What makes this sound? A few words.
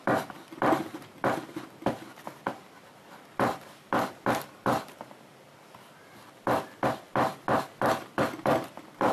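oil pastel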